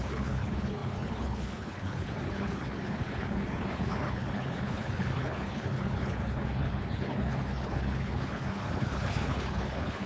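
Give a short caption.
Steady low drone of a boat's engine over a haze of wind and water noise.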